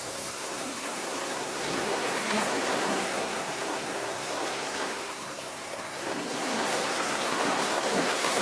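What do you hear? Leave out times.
Sea surf.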